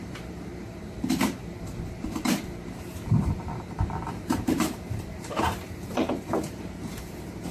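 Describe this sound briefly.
Knife slitting the packing tape along a cardboard box, with irregular scrapes, taps and rustles as the blade drags and the box is handled and turned on the table.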